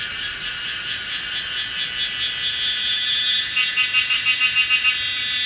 水上巷桃米里, Puli Township, Nantou County - Faced woods
Faced woods, Birds called, Cicadas called
Zoom H2n MS+XY